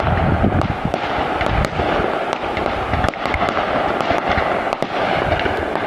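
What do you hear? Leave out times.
Fireworks display going off continuously.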